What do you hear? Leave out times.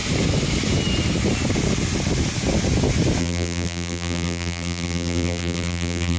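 Waterfall pouring onto rocks: a loud, steady rush of falling water and spray.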